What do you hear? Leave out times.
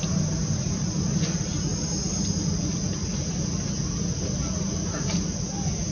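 A steady, high-pitched chorus of insects, with a low background rumble underneath.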